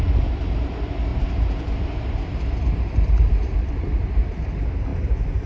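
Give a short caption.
Wind buffeting the phone's microphone: an uneven low rumble with a faint hiss above it.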